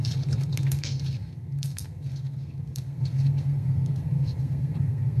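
Slime being squeezed and worked between the hands, giving scattered small clicks and pops, over a steady low hum.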